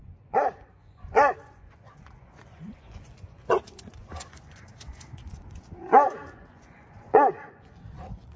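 A dog barking: five short single barks, two close pairs with one bark between them, spaced about a second to two and a half seconds apart.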